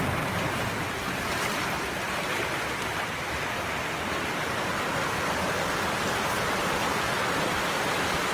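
Surf breaking and washing over a rocky, boulder-strewn shore: a steady rush of waves.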